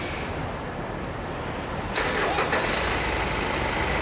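Mitsubishi 4M41 3.2-litre turbodiesel in a Pajero Dakar starting up about two seconds in, catching at once and running on at idle.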